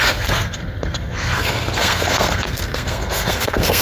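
Rustling and scattered clicks of a phone being handled, its microphone rubbing against clothing.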